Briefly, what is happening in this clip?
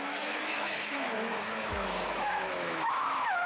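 BMW E30 325i rally car's straight-six engine passing at speed, its pitch repeatedly dropping and climbing through gear changes as it brakes for the corner and accelerates away.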